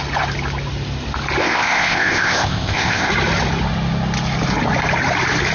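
Water sloshing, splashing and trickling as a long-handled scoop is dipped into a shallow ditch and its load is tipped out. It comes in a few spells of a second or so each.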